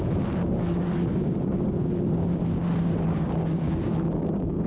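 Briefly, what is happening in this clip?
2020 Suzuki Hayabusa's inline-four engine accelerating through the gears.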